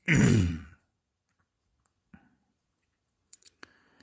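A voiced sigh, under a second long and falling in pitch, followed by near quiet with a few faint clicks near the end.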